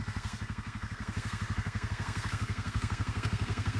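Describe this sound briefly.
CFMOTO CForce 850 ATV's V-twin engine idling steadily, with a fast, even pulsing.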